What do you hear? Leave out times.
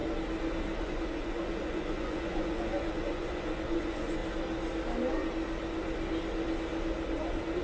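A TransMilenio articulated bus heard from the driver's cab.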